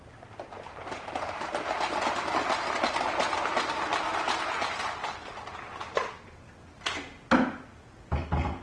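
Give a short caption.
LEGO 9V train motor running the wagons along plastic track in stretches, with a series of sharp knocks and clunks in between as the plastic peanut butter jars on the wagons are handled.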